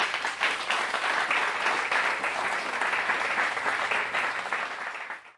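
Audience applauding, many hands clapping at once, which cuts off near the end.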